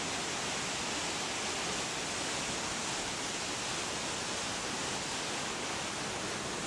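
The river Tormes in flood, its swollen brown water rushing and churning through rapids in a loud, steady wash of noise.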